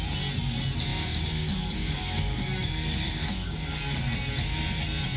Ketagalan Boulevard, Taipei - anti-nuclear protester
rock band The Chairman, Zoom H4n+ Soundman OKM II